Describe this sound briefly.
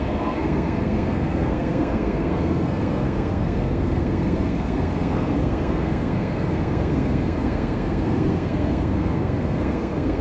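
Airbus A320 cabin noise during the descent: a steady low roar of the engines and rushing air.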